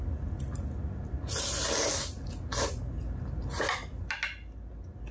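Instant noodles slurped into the mouth: one long slurp lasting under a second, about one and a half seconds in, then a few shorter slurps.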